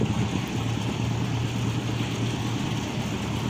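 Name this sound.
boat engine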